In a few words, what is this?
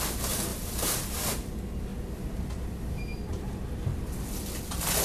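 aluminium parts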